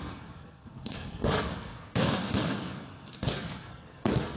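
Aerial fireworks bursting overhead: a string of about six sharp bangs, irregularly spaced half a second to a second apart, each with an echoing tail.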